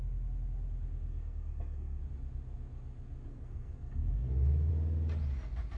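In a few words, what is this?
car engine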